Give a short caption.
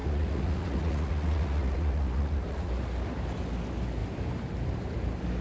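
Sea waves washing against rocks and wind buffeting the microphone, under a low steady drone from a passing motorboat.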